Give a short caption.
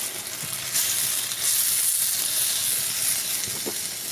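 Mushroom and tomato stew frying in a pan over a campfire.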